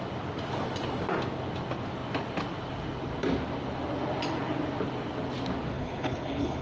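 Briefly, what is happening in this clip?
Steel sockets and wrenches clinking against engine metal as bolts are worked loose: a handful of sharp, irregular clinks.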